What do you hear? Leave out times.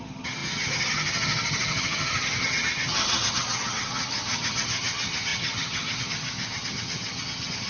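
Shower spray running.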